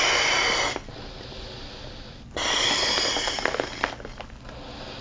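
A man blowing hard by mouth into an aircraft life vest's oral inflation tube, forcing air past the tube's small one-way valve to reinflate the chamber. There are two long, breathy blows: the first ends about a second in, and the second starts about two and a half seconds in and lasts over a second, with a quieter breath between them.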